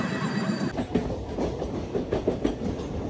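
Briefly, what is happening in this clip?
Train running close past, its steel wheels clattering over the rail joints with a low rumble underneath.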